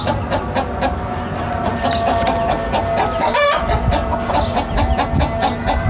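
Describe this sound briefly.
Chickens clucking and calling.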